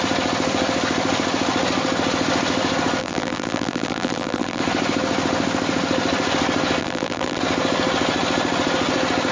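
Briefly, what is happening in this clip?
Single-cylinder diesel engine running steadily with a fast, even beat as it drives a circular sawmill blade.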